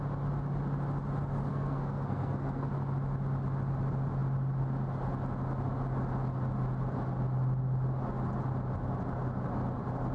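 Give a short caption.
Chevrolet V8 engine drone and tyre and road noise heard from inside the car's cabin while cruising at steady motorway speed; a loud, steady low hum that shifts slightly in pitch now and then.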